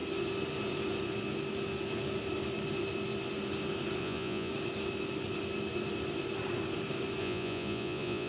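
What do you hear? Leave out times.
Woodworking machinery in an automated furniture-component production line running with a steady hum made of several constant tones.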